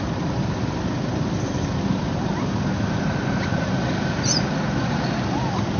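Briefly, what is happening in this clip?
Steady outdoor background rumble, like distant traffic.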